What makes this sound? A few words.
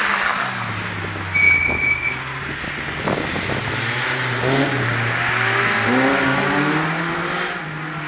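race car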